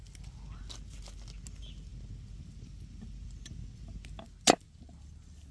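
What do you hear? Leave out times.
Sharp knocks and snaps in two irregular clusters.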